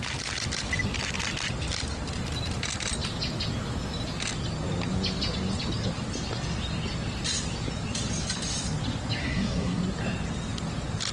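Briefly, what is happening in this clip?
Birds calling, including a short whistle that falls in pitch, over scattered sharp clicks and the taps of boots marching on stone paving.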